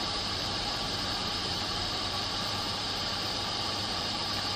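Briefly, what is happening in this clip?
Laser cladding equipment running steadily: a constant hiss with a low electrical hum underneath, unchanging throughout.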